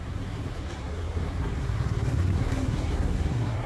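A passing motor vehicle: a low engine drone that grows louder to a peak about halfway through and then fades.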